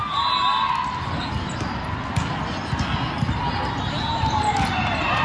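Busy indoor volleyball tournament hall: a steady din of many voices with volleyballs being hit and bouncing on the courts, heard as many short knocks, and a short swell of noise near the end.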